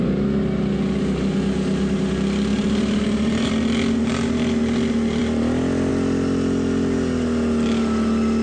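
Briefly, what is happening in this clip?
Can-Am Renegade 800's V-twin engine running at steady revs while riding.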